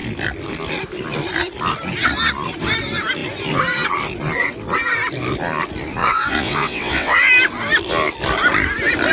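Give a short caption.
A herd of pigs and piglets grunting and squealing all at once.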